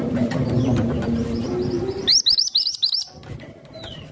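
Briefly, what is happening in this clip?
Minivet singing.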